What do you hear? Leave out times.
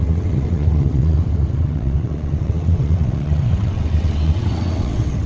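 A motor vehicle engine running, a steady low rumble.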